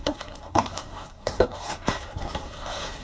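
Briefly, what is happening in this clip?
Foil trading-card packs and their wrapping crinkled and torn open by hand, with scattered clicks and taps from handling the box and packs.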